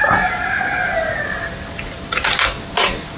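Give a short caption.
Computer keyboard keystrokes.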